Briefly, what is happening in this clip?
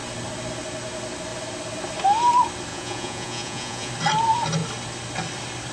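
Eastern screech owl calling.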